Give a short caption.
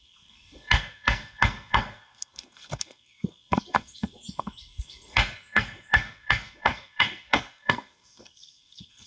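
Wooden mallet striking a chisel cutting a mortise into a wooden beam: sharp knocks in quick groups of three to six blows, with short pauses between groups.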